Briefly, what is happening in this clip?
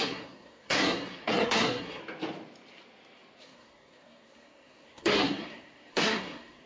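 Soft bread dough being slapped down onto a granite countertop during kneading.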